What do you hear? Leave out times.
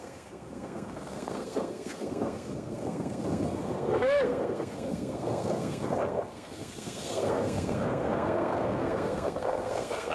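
Wind buffeting the microphone on the deck of a sailing yacht under sail, a loud, gusting rush.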